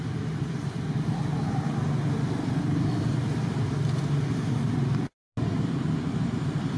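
Steady low outdoor background rumble, with no distinct animal calls. It cuts out completely for a moment about five seconds in.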